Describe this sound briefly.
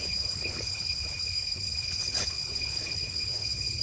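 A steady high insect drone of cicadas or crickets runs throughout over a low rumble. A handful of short, sharp squeaks or clicks are scattered through it.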